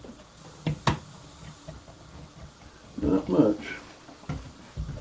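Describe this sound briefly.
Handling noise at a wooden shooting rest as its support pin is raised and the rifle is settled onto it: a few sharp clicks and knocks.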